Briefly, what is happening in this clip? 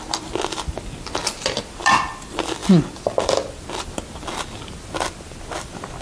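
A person chewing a mouthful of crunchy kohlrabi-noodle stir-fry with carrots and ham, close to the microphone: steady crunching and small mouth clicks.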